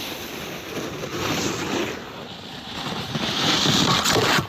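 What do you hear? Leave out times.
Snowboard sliding and scraping over snow, with wind and handling noise on the microphone.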